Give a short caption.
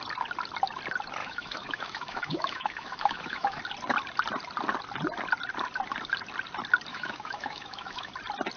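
Small forest creek trickling steadily over stones, with a few faint low taps now and then.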